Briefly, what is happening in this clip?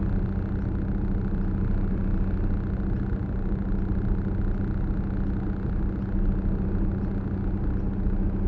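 Semi-trailer truck under way: steady diesel engine and road rumble, louder for the first moment.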